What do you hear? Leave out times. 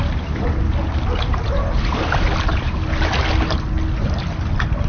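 Small waves lapping and splashing against a wooden jetty and its tyre fenders, in many short irregular splashes, with wind rumbling on the microphone.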